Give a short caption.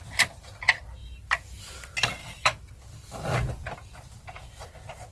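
Screwdriver working small screws out of the plastic body of a 1980s MB Bigtrak toy, with scattered light clicks, taps and plastic knocks as the parts are handled.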